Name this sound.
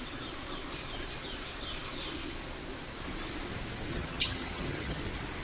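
stream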